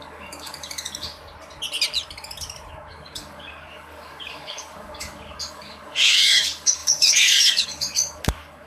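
Green-cheeked conures calling: scattered short chirps, then loud harsh screeches about six seconds in. A single sharp click follows just after.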